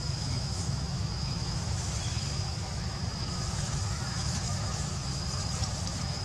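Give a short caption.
Steady high-pitched insect drone, a thin unbroken whine, over a low steady rumble.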